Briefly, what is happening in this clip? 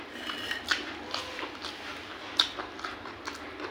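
Chewing and slurping of chow mein noodles close to the microphone, in irregular short bursts, with light clicks of a fork on a steel plate.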